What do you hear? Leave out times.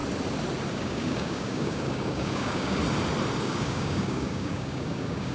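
Ocean surf washing onto the beach in a steady rush, with wind buffeting the microphone and a faint steady low hum underneath.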